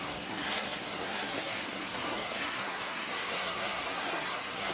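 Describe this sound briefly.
Jet engines of a Qantas Airbus A380 (Rolls-Royce Trent 900s) as the airliner lands and rolls out on the runway.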